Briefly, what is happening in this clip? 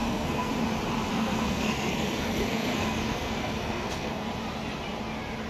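Indian Railways WAP-7 electric locomotive and its coaches rolling slowly along a station platform: a steady running noise with a low hum.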